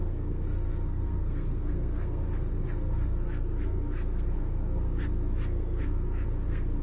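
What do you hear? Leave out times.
Pen nib scratching on sketchbook paper in many short, quick hatching strokes, over a steady low background rumble.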